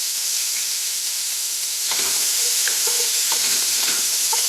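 Chopped celery, onion and garlic sizzling steadily in hot oil in a large aluminium pot. From about two seconds in, a wooden spoon stirs them, scraping and knocking against the pot's base and sides, and the metal rings briefly.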